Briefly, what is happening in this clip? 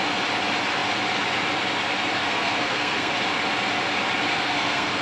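Roll-off truck's diesel engine running steadily under load while its hydraulic hoist tilts and sets down a loaded debris container: an even drone with a steady hum, no breaks or knocks.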